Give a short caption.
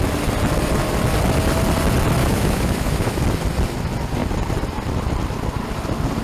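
Race truck's engine under hard throttle lapping a short oval, its pitch rising along each straight and falling away into the turns, several times over, under a loud steady rush of wind and road noise.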